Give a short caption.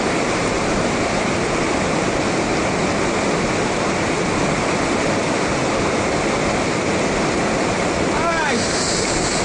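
Steady rushing of fast river rapids over rocks.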